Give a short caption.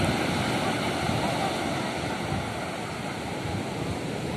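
Sea surf breaking on a sand beach, a continuous rushing wash of waves.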